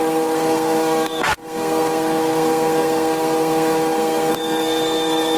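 Helicopter cabin noise: a steady whine made of several even tones over hiss. A short crackling burst breaks it about a second in, and a thin high tone joins it near the middle.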